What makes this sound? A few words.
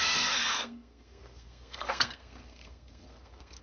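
power saw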